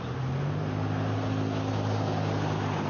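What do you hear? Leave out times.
Steady street traffic noise.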